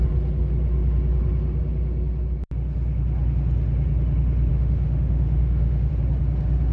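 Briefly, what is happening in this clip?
Passenger ferry's engine running with a steady low drone, heard from the open deck as the boat moves through the water.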